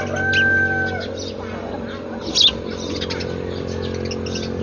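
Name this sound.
rooster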